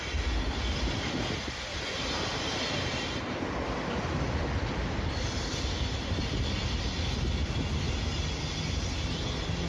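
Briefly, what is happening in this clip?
Slow-moving locomotive set pushed by a ChME3T diesel shunter: heavy steel wheels rumbling and clacking over rail joints and points, with a faint high wheel squeal coming and going, over the low running of the diesel engine.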